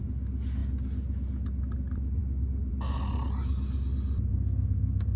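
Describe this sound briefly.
Pickup truck engine idling steadily, heard from inside the cab.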